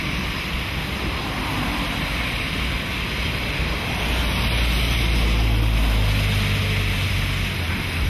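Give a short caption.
Cars driving past on a flooded, rain-wet road, their tyres hissing through the water and their engines humming as they pass.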